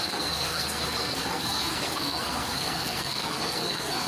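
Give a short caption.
Crickets chirping in a steady high trill.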